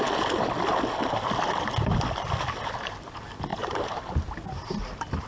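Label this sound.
fish splashing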